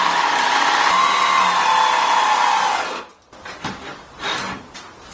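Cordless jigsaw running and sawing through a plywood panel with a steady whine, which stops abruptly about three seconds in. A few faint knocks follow.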